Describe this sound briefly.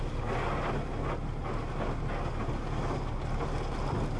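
Water and soap spraying onto a car's windshield in an automatic car wash, heard from inside the car's cabin, over a steady low hum.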